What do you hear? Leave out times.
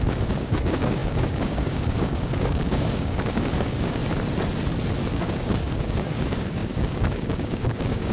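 Wind rushing over a motorcycle-mounted camera's microphone at road speed, mixed with the steady running of the Honda CB900F's inline-four engine.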